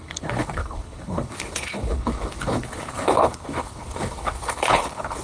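Small clicks and rustles of a box of pistol cartridges and a magazine being handled on a wooden bench, with two sharper clacks about three and a half and five seconds in.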